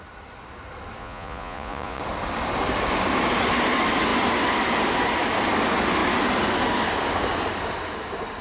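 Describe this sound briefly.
Nankai 50000 series Rapi:t β limited express train passing through a station at about 90 km/h without stopping.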